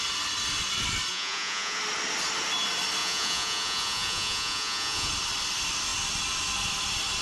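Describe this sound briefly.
Corded angle grinder with a diamond disc starting up and cutting through a clay roof verge tile.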